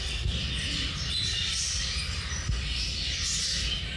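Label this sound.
bird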